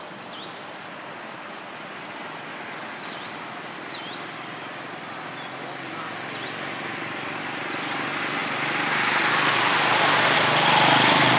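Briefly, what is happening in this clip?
Road traffic.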